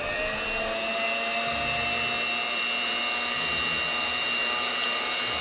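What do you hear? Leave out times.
Electric hand mixer switched on.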